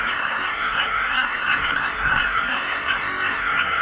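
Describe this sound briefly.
Steady noise of a vehicle travelling.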